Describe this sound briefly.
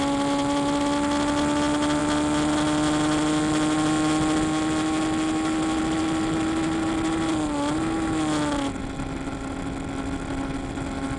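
Suzuki RV125 VanVan's single-cylinder four-stroke engine running as the bike rides along.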